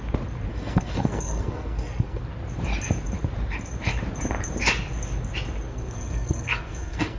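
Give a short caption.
Two small dogs play-fighting: short yips, whimpers and play growls come in irregular bursts among the scuffling of paws on a couch cushion.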